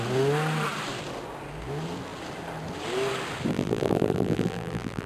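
A car's engine revving up and down repeatedly as its drive wheels spin in deep snow while it is pushed free. The wheelspin whine rises and falls in pitch, with noisy surges of tyres churning snow.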